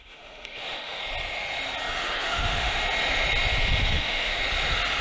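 Electric orbital sander running with a steady high whine while its pad sands a truck door panel.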